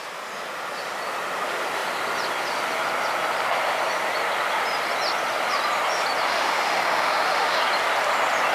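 Class 66 diesel locomotive approaching from a distance: a faint, steady noise that grows slowly louder. A few short bird chirps stand out near the end.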